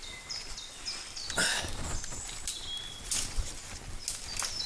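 Footsteps and a few sharp cracks of wood as someone clambers across a rotten tree trunk lying over mud, with a bird singing in the background.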